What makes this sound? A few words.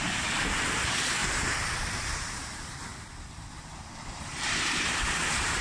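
ocean waves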